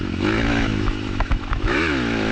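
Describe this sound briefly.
Bored-out Kawasaki KLX dirt bike's single-cylinder four-stroke engine revving up and down under hard riding, its pitch rising and falling again and again with throttle and gear changes.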